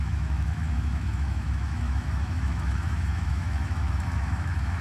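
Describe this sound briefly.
Light aircraft piston engines running on the airfield: a steady low rumble with a fast even beat.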